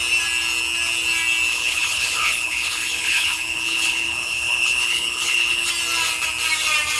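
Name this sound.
rotary tool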